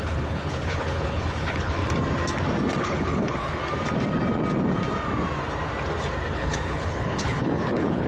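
Tugboat diesel engines working hard: a heavy, steady low rumble with a thin wavering whine above it.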